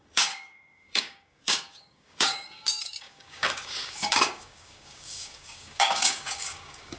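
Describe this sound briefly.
Forged spring-steel tomahawk chopping again and again into a steel sheet on a wooden stump.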